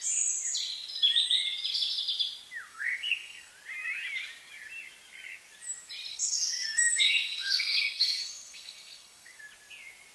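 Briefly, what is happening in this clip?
Wild birds singing and chirping in bouts of quick, varied phrases, with short lulls between them.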